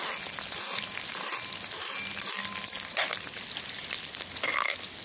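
Someone chewing a piece of crisp fried onion, crunching in short bursts about once or twice a second, over the steady sizzle of onion frying in sunflower oil in a cast-iron kazan.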